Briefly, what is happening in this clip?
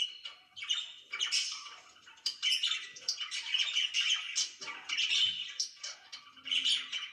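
Pet budgerigars chattering together without pause: a dense stream of short chirps and calls from several birds at once.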